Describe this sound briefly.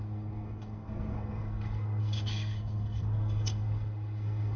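Scrap metal tubing and rods clinking and clattering as they are handled and dropped into a wooden-sided utility trailer.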